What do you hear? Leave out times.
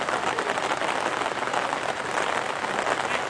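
Steady patter of rain close to the microphone.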